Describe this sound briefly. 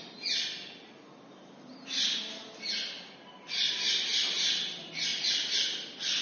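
Marker pen squeaking on a whiteboard as a wavy curve is drawn: a string of short, high squeaks, each falling in pitch.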